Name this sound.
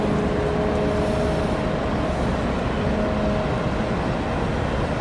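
ship engine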